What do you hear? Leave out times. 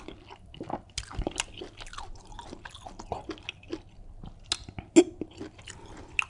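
Close-miked chewing of soft fufu dipped in egusi soup, with many sharp wet mouth clicks and lip smacks throughout.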